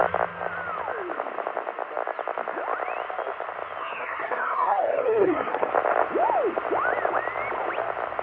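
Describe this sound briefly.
An old-time radio hissing and crackling with static while being tuned, with whistling squeals sweeping up and down and fragments of voices. All of it comes through a narrow, tinny band.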